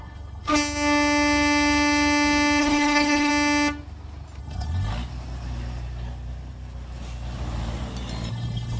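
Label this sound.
truck horn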